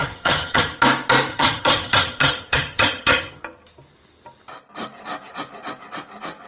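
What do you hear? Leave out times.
Rasp strokes on an Osage orange bow limb, thinning the wood.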